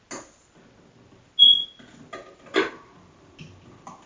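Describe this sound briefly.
Scattered light clicks, taps and small metal clinks as a light switch and its wires are handled and pushed into a plastic electrical wall box.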